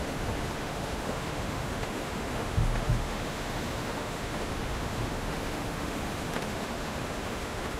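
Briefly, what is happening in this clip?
Steady rain falling, a faint even hiss, with a few brief soft low rumbles scattered through.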